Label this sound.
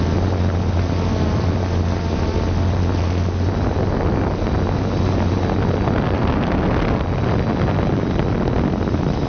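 drone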